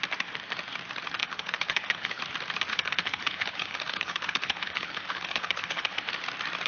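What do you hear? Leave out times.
Wheels of a long string of HO-scale Walthers coal hopper cars rolling over model track: a fast, steady clicking clatter of many small metal wheels over the rail joints.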